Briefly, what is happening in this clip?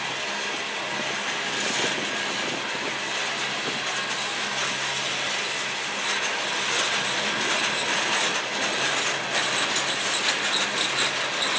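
Freight cars of a manifest train rolling past at trackside: steady rumble of steel wheels on rail, clacking over the joints.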